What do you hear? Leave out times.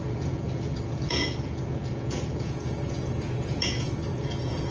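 Knife and fork clinking against a plate while cutting into a baked stuffed pepper.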